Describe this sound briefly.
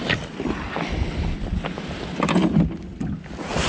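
Wind buffeting the microphone over water lapping at a boat's side, with a few sharp splashes and knocks as a hooked fish is brought to the landing net.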